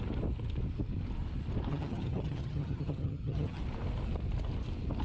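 Wind buffeting the microphone of a mountain bike's rider-mounted camera during a fast descent, over the rumble of tyres on a loose dirt and gravel trail, with rapid small rattles from the bike.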